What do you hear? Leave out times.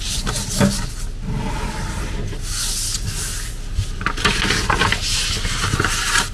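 Sheet of paper being folded and creased by hand: faint, scattered rustling and rubbing as fingers press and slide along the folds.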